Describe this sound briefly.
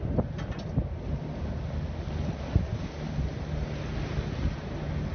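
Wind buffeting the microphone on the deck of a moving passenger boat, over the steady low drone of its engine and water rushing past the hull.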